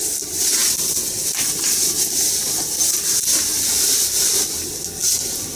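Polyester motorcycle jacket rustling as it is fastened and smoothed down, with several sharp clicks from its fasteners.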